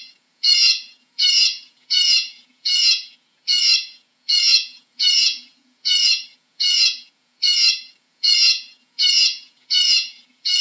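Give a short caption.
Eurasian bullfinch calling.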